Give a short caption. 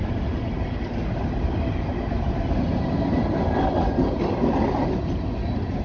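CSX freight locomotives blowing a multi-note air horn in several blasts.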